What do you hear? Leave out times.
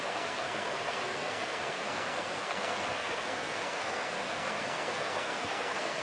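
Steady rush of water from a small waterfall and the rocky stream below it, splashing over stones without change.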